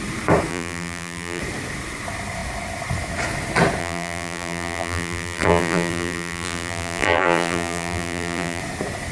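Maxace Amber 2S folding knife slicing grapes, its blade knocking sharply against the cutting surface at the end of each cut: four knocks a second or two apart, the last one loudest and doubled.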